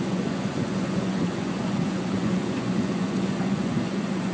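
Motorboat engine running steadily, an even hum.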